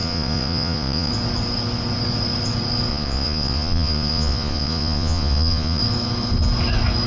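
Microwave oven running: a steady electrical hum with a thin high whine over it. A faint click comes about three and a half seconds in and a short louder noise about six and a half seconds in.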